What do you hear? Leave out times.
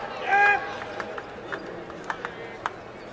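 Basketball arena ambience during warm-ups.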